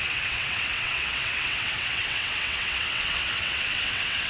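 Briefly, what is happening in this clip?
Heavy rain pouring onto wet, puddled pavement: a steady, even hiss.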